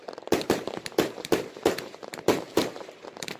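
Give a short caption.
Fireworks and firecrackers going off: a dense, irregular run of crackling pops and bangs.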